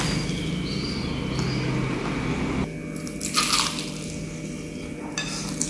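Crispy fried chicken being bitten and chewed, its batter coating crunching in a few short bursts, the loudest about three and a half seconds in.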